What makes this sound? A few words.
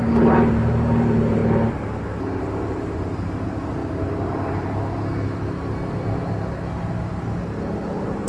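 motor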